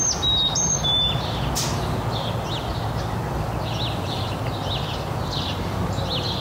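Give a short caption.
Songbirds chirping.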